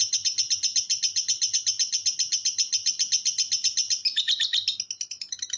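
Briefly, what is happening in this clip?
Lovebird ngekek: one long, almost unbroken chatter of very rapid high notes.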